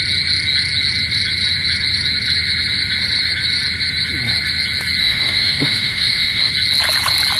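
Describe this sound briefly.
Steady night chorus of frogs and insects: a continuous high trill.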